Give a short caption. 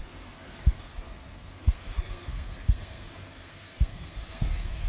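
Sound-design heartbeat.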